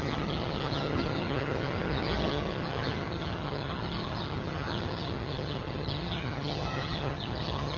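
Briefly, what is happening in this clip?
Slow footsteps crunching on gravel, growing fainter as the walker moves away, over a steady outdoor background. A few faint bird chirps come later.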